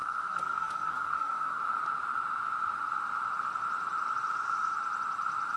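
Chorus of 17-year periodical cicadas: many insects together making one steady, even whine that never breaks or changes pitch.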